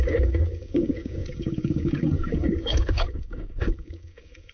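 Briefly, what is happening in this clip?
Underwater sound picked up by a diver's camera: water sloshing and gurgling against the housing, with scattered clicks and knocks throughout.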